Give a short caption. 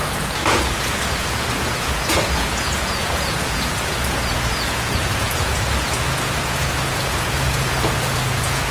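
A steady, rain-like hiss, with faint low tones underneath.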